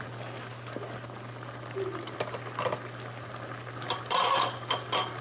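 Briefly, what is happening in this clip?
Curry simmering and bubbling in a wide pan while a wooden spatula stirs and scrapes against it.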